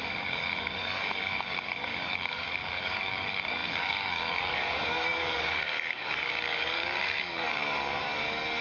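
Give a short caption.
Pit bike's single-cylinder engine heard from onboard, revving hard and dropping back again and again as the rider shifts and brakes through the corners, over steady rushing noise.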